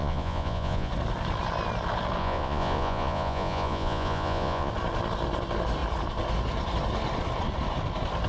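Bell UH-1 'Huey' helicopter flying low past with a steady turbine and rotor noise. Near the end, as it banks, the rotor turns into a distinct rapid blade-slap beat of about ten a second.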